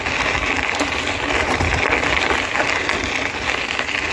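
Bicycle tyres rolling over a loose gravel dirt road: a steady hiss with scattered small ticks from the stones, over a low wind rumble.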